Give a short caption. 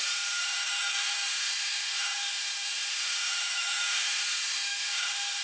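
Hydraulic band sawmill running with its blade sawing through a log.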